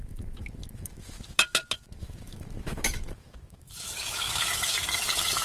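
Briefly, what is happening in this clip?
Ghee heating in an aluminium pot over a wood fire: a low rumble with scattered crackles and clicks.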